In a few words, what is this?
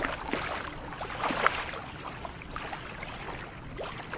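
sea waves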